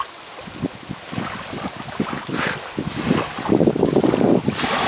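Wind buffeting the camera microphone in irregular gusts, stronger about two-thirds of the way in.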